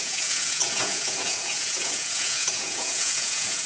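Chickpeas frying in oil in a metal wok, sizzling steadily while a metal spatula stirs and scrapes them. The spatula clicks sharply against the pan twice, near the start and about a second in.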